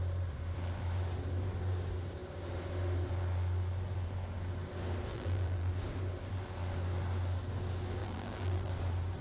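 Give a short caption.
Pilot boat under way, its engines running at a steady low drone with water rushing past the hull and now and then a faint slap.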